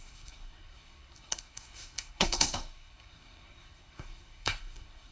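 Trading cards and a clear plastic card holder being handled: light clicks and scrapes, with a louder short clatter about two and a half seconds in and a sharp click near the end.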